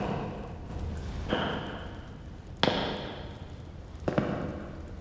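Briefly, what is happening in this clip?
Sparse background score.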